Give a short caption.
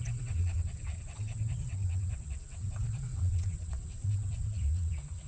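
Puppy breathing heavily in a slow, steady in-and-out rhythm, low-pitched and close up.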